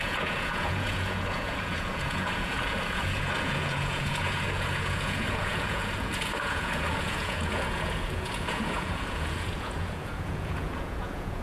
Jetzt Kunst No3, Männerbad
Jetzt Kunst No.3, Kunsttriennale für Kunstprojekte. Nachsaison im berühmten Marzilibad. Projekt maboart; abtröchne oder hier trocken, Wort- und Klangcollage
Bern, Schweiz